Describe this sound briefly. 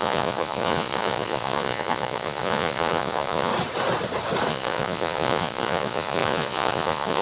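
Passenger coaches of an express train passing at speed: loud, continuous wheel-on-rail rumble with rapid clickety-clack over the rail joints.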